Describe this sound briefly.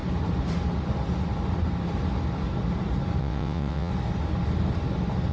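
Steady low rumble of a moving passenger train, heard from inside the carriage.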